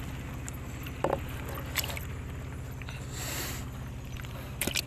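A speared fish being pushed off a wooden spear into a container of caught fish: a sharp knock about a second in, then a softer knock, a short watery hiss and a few light clicks, over a steady low hum.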